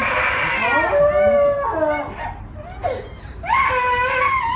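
A toddler crying while a husky-type dog howls along with her. There are long wavering wails in the first two seconds and again from about four seconds in, with shorter, quieter cries between.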